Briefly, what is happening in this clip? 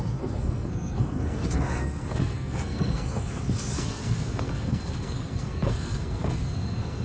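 A train running, heard from its open doorway: a steady low rumble of wheels on rail.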